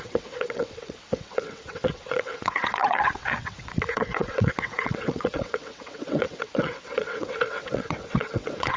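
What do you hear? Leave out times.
Sea water sloshing and gurgling around a camera at and below the waterline beside a kayak, with irregular clicks and knocks.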